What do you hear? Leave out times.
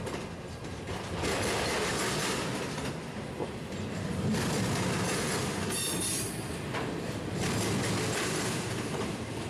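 Container-laden double-stack well cars of a Union Pacific intermodal freight train rolling past: a steady rumble of steel wheels with rhythmic clacking over rail joints.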